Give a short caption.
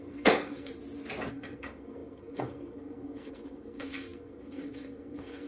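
Kitchen things being handled off to the side.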